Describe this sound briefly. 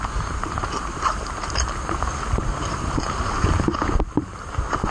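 Plastic bag crinkling and rustling as it is handled, over a steady hiss of rain.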